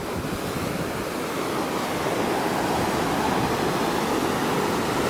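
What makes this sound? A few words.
ocean waves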